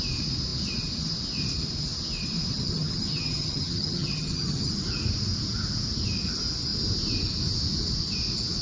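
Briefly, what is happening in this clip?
Summer insect chorus: a steady high drone.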